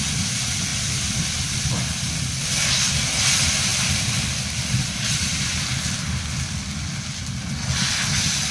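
Thin kodra-millet batter sizzling on a hot iron griddle over a wood fire as it is spread by hand, with a steady low rumble underneath. The hiss swells about two and a half seconds in and again near the end.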